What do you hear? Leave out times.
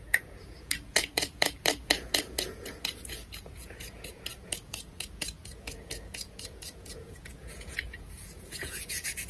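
Fingertips and nails tapping rapidly on a small white box, in several runs of quick light clicks with short pauses between.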